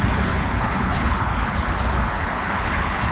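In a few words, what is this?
ambient noise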